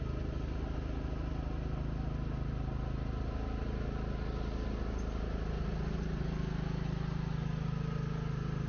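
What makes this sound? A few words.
riding mower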